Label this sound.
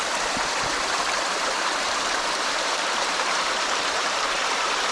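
stream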